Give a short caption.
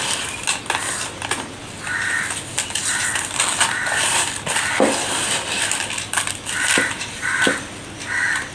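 Wet para crystals squeezed and crushed by hand in a plastic bowl: a crunchy crackle made of many small sharp clicks.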